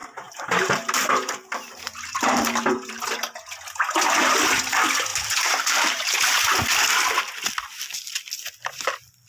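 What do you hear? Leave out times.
Water splashing and sloshing as a container is drawn up from a concrete well and emptied into a basin.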